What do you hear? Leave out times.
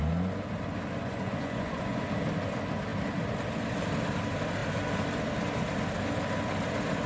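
Kubota DC-70 Plus combine harvester's diesel engine running steadily as the machine moves on its tracks.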